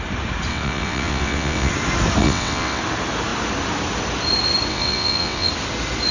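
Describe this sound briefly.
SEPTA Silverliner IV electric commuter train rumbling along the platform as it pulls into the station.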